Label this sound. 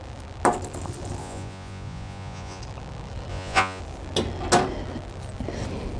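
clicks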